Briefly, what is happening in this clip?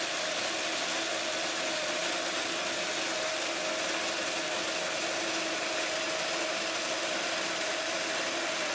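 Homemade electric chainsaw mill running steadily, its electric motor driving the chain as it rips lengthwise through a log.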